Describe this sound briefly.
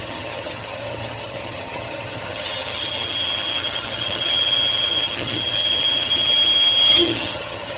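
Sieg C6 metal lathe running with a steady motor hum as a boring bar cuts into a spinning aluminium workpiece.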